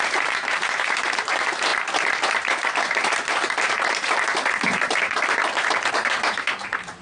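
Crowd applauding, dense clapping that thins out and fades away near the end.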